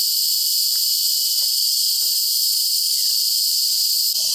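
Loud, steady chorus of insects, a continuous high shrill that holds without a break.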